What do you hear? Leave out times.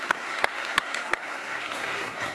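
Audience applauding.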